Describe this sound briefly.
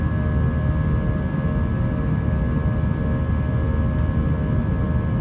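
Jet airliner's turbofan engines at climb power just after takeoff, heard inside the cabin: a steady rush with several steady tones running above it.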